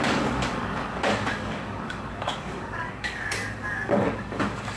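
Scattered light clicks and knocks from a plastic power plug and cord being handled and set down on a countertop, the sharpest knock about four seconds in.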